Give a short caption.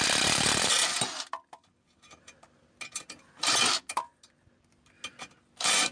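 Impact wrench on a long socket extension running in several loud bursts.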